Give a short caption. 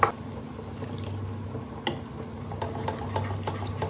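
Wooden spatula stirring and scraping a masala gravy in a non-stick kadai: faint wet squelching with scattered light taps of the spatula against the pan, over a low steady hum.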